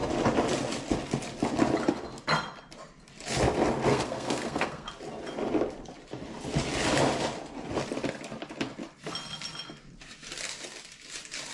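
Irregular rustling and clattering of objects being handled, in several bursts with short pauses, with a few light clinks.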